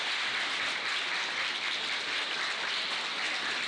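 A roomful of teenagers applauding steadily.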